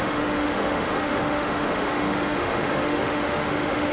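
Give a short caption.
Steady mechanical hum and hiss of running industrial machinery, with a few faint constant tones on top.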